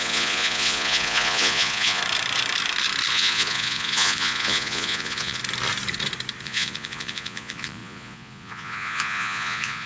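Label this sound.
toy car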